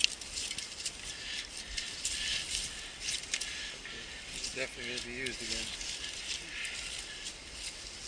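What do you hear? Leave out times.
Mud-caked mountain bike being handled and scraped clean by gloved hands.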